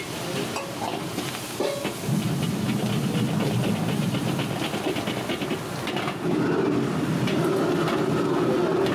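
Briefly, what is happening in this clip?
Diced vegetables sizzling in a hot wok while they are stir-fried, a metal ladle scraping and clinking against the wok again and again.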